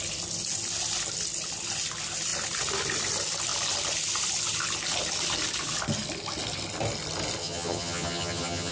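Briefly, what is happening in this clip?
Bath tap running into a filling bathtub, a thin stream splashing into foamy water.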